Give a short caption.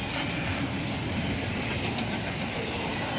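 Double-stack intermodal container train rolling past close by at speed: steady, loud rumble of the wagons with the clickety-clack of wheels over the rails, unbroken throughout.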